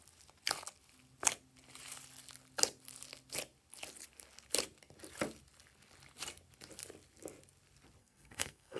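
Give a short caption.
Hands squeezing and stretching glossy slime, making irregular sticky clicks and pops.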